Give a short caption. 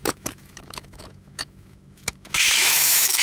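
Angle grinder with an abrasive disc grinding the steel handle of an Estwing hatchet, a steady loud grinding of metal.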